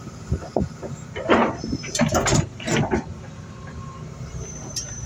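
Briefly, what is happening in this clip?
Hitachi ZX250LCN-3 crawler excavator's diesel engine running steadily as the machine works its steel bucket.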